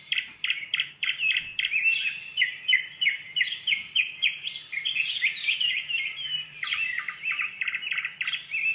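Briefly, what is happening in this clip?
Songbirds chirping and singing continuously.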